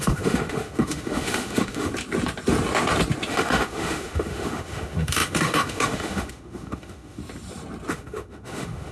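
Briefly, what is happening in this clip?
A cardboard shipping box being opened by hand: irregular tearing, scraping and rustling of the cardboard and its flaps, with sharp snaps now and then.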